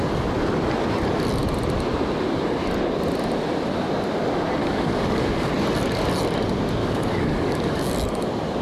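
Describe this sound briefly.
Surf breaking steadily on a beach.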